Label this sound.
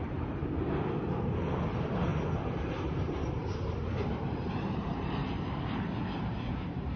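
jet airliner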